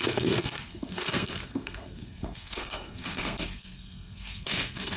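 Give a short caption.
Clear plastic shrink-wrap crinkling and tearing in irregular bursts as it is picked at, cut with scissors and pulled off a cardboard box set, with a few short pauses between bursts.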